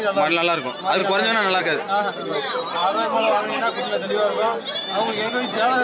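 Goats bleating now and then among a pen of goats, over a man talking.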